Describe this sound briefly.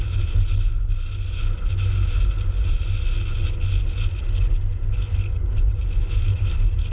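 A car driving along a road, heard as a steady low rumble of wind buffeting and road noise on a car-mounted GoPro's microphone.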